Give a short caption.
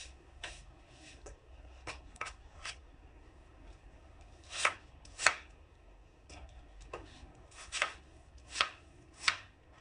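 Kitchen knife slicing peeled lotus root on a plastic cutting board. Each cut ends in a sharp tap of the blade on the board.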